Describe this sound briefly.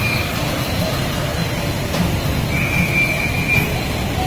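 Street noise on a flooded road.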